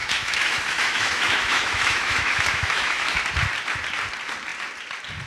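Audience applause at the close of a talk, a dense steady clapping that cuts off suddenly near the end.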